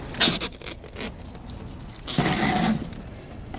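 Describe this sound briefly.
Flexible metal duct hose being worked onto a sheet-metal collar, making scattered light metallic clicks, rattles and crinkles.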